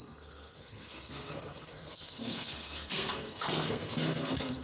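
An insect, cricket-like, trilling steadily in a high, rapidly pulsing tone. Several short knocks and scuffs come in from about two seconds in.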